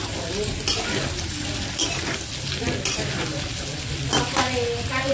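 Metal spatula stirring and scraping chicken and potatoes in a kadhai, over a steady sizzle of frying masala. The spatula clacks against the pan about once a second, with the loudest scrapes near the end.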